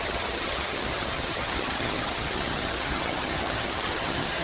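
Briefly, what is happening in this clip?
Waterfall: steady, loud rushing water with no break, growing brighter just after it begins.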